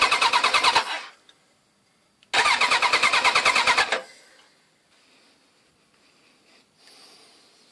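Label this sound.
motorcycle engine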